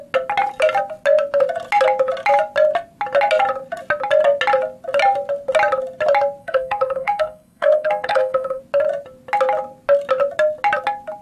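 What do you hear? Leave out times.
Bamboo wind chimes stirred by the wind: the clappers knock the hollow tubes in quick, irregular clusters, with a few brief pauses. Each knock rings briefly on a few hollow, woody pitches.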